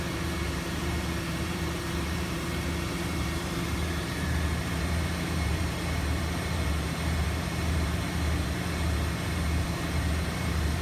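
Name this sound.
engine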